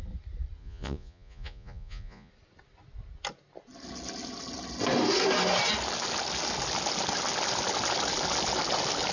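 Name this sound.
cooking pot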